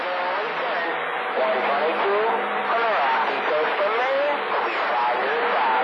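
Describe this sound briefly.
CB radio receiving long-distance skip on channel 28: overlapping, unintelligible voices coming through fading and noise, with faint steady whistles under them.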